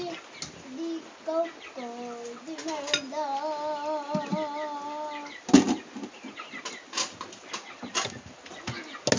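Chickens clucking, with a long wavering call about three and a half seconds in, then several sharp clinks of a metal spoon against glass plates and dishes, the loudest about five and a half seconds in.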